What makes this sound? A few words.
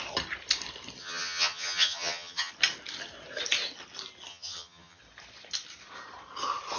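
chewing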